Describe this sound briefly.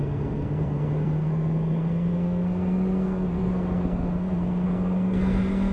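Motorcycle engine running under way.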